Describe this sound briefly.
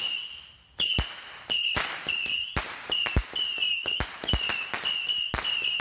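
Ground firework going off.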